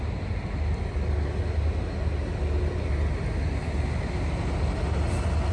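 Freight train of tank wagons passing close by, a loud steady deep rumble with the clatter of wheels on rail, a diesel locomotive going by near the end.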